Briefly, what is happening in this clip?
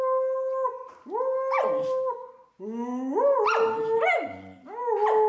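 Samoyed howling.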